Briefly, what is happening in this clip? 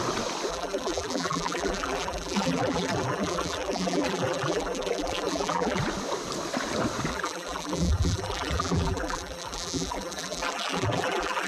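Kayak paddle strokes dipping and splashing in river water, irregular and continuous, over the steady rush of the moving stream. A couple of strokes stand out louder than the rest.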